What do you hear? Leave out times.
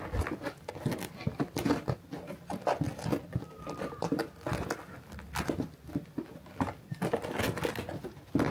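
Kitten pawing and clambering on a felt cat cave.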